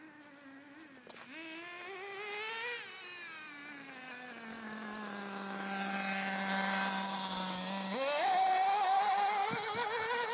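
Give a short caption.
Small engine of a radio-controlled car running under throttle.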